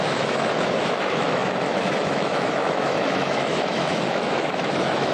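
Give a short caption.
AH-64D Apache attack helicopters flying low past, their rotors and twin turboshaft engines making a steady, dense rush of noise.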